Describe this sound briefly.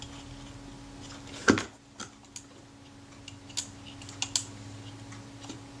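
Small metallic clicks and taps of a screwdriver and small steel parts being worked on a Rolleiflex Automat TLR camera body, refitting the lug that holds the film door.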